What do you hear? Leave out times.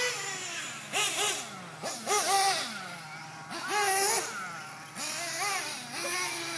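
Several nitro RC off-road cars racing, their small engines whining up to high revs and dropping in pitch each time the throttle is let off, over and over.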